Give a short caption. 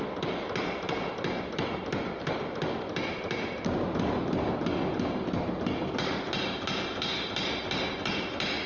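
Power hammer striking a hot Damascus steel billet in rapid, evenly spaced blows to draw it down, over a steady rumble.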